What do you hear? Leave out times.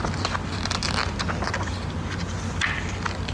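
Hands handling CD packaging.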